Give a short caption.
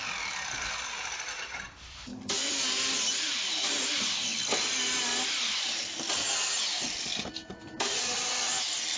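Electric power saw running and cutting a wooden board at a 45-degree angle, with a steady motor whine.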